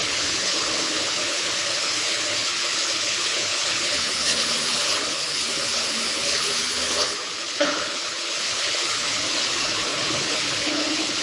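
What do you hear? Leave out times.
Arc welding on a steel beam.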